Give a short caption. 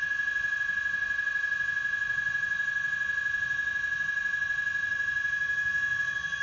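Brushless electric scooter hub motor, 48V/52V and 1000W, spinning its free-hanging 18-inch wheel at full speed with no load. It gives a steady high-pitched whine over a low rumble that holds without change. The display reads about 63.7 km/h, the motor's top speed.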